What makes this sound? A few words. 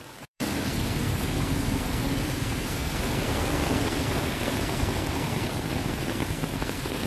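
rain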